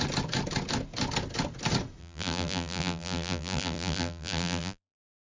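Typewriter keys typing in a rapid run of clacking keystrokes, with a short pause about halfway through, stopping about four and a half seconds in.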